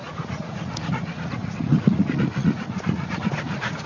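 Dogs panting as they trot along, with footsteps on a dirt path; the low, uneven thuds get louder about two seconds in.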